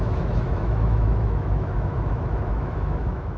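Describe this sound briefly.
Steady road and engine rumble heard inside the cabin of an Isuzu cruising on the highway.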